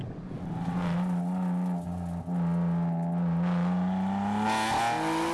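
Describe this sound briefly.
BMW M3 engine and exhaust under hard acceleration, the note climbing in pitch and dropping sharply at each quick upshift, several times over.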